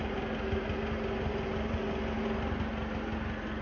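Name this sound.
tractor engine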